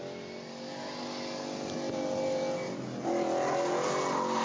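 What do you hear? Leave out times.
Car engine revved hard over and over.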